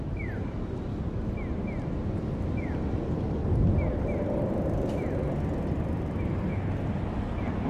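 Japanese audible pedestrian crossing signal chirping a short falling 'piyo' tone, in singles and pairs about one to two a second, over steady city road traffic. A vehicle passes close about three and a half seconds in.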